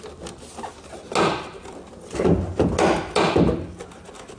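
Plastic taillight housing of a 2017 Chevrolet Silverado 1500 knocking and clicking as it is pulled straight back and worked loose from its tight mounting clips: one sharp knock about one and a half seconds in, then a few more around the three-second mark.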